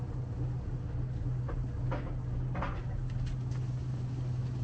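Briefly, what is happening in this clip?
Fishing boat's engine running in a loud, steady low drone, with a few brief sharper sounds over it.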